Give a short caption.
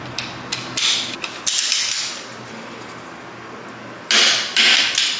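Hand ratchet wrench clicking through short strokes as it turns a motorcycle frame slider's mounting bolt. A run of about five strokes, a cluster more, a pause.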